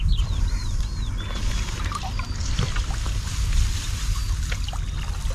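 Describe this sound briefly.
River water splashing and sloshing as a long pole is worked in it at the bank.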